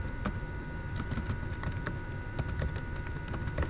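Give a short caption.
Computer keyboard typing.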